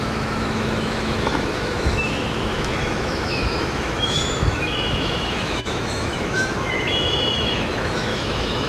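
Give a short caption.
Outdoor ambience: a steady rushing background noise with short high chirping calls scattered throughout.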